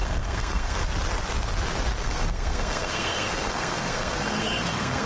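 Steady rain falling on a wet paved street, an even hiss with a low rumble underneath.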